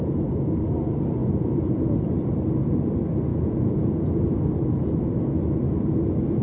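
Jet airliner's engines and airflow heard from inside the passenger cabin during the climb after takeoff: a steady, deep roar that does not change.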